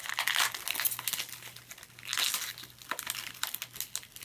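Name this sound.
card pack wrapper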